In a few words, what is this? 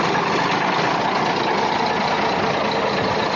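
truck engine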